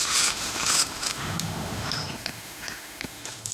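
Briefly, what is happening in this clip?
Camping tent being pitched by hand: rustling nylon with a busy, irregular run of sharp clicks and knocks as a stake is set and shock-corded tent pole sections are fitted together.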